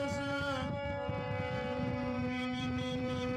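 Damaged harmonium sounding long held chords, the notes shifting about a half and one and a half seconds in, with a voice sustaining a note over it.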